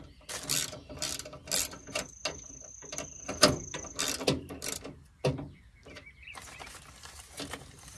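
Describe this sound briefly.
Hand socket ratchet clicking in bursts as bolts are run down, fastening a replacement window regulator into a Honda Element's steel door, with a few sharper knocks of the tool against the metal.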